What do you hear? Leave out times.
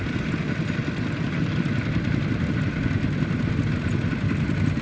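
Single-cylinder diesel engines of two-wheel walking tractors (power tillers) running under load, hauling trailers of rice sacks.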